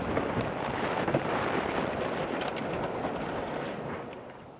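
Wind buffeting a camcorder microphone on a sailboat's deck, a steady rushing noise. It fades away just before the end.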